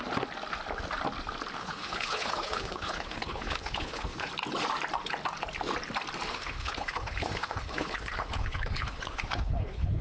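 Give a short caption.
Water running and splashing.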